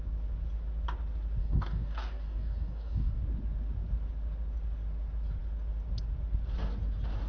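Wind buffeting the microphone as a steady low rumble, with a few sharp clicks and short rustles scattered through it.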